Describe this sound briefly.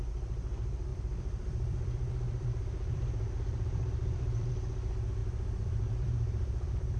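Small river boat's outboard motor running at a steady speed, heard from aboard.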